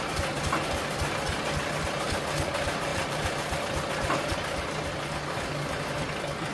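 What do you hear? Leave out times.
Motor-driven chaff cutter (fodder chopper) running steadily, its electric motor humming and the flywheel and blades making a rapid, regular mechanical chatter.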